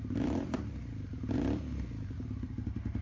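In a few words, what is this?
motorcycle engine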